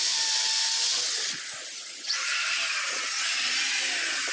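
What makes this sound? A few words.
electric drill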